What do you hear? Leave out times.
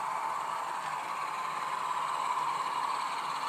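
Sound-equipped HO model of an SNCF CC 65500-series diesel locomotive running with a few freight wagons.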